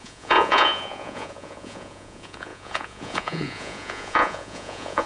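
A cup set down on a glass-topped coffee table with a loud, ringing clink. It is followed by a few soft knocks and rustles, and a sharp knock about four seconds in, as a person settles onto a sofa and puts their feet up on the table.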